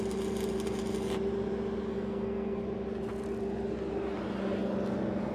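Stick-welding arc crackling on steel pipe with a cellulosic 6010/8010 electrode, cutting off about a second in. A steady engine drone continues underneath.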